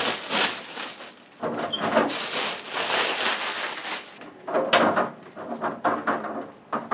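Rustling and scraping as a flexible sink grid mat and plastic wrapping are handled over a stainless-steel sink basin. About four and a half seconds in there is a sharp click, then several short knocks and rubs as the mat is pressed down onto the sink floor.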